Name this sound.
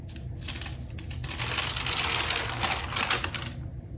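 paper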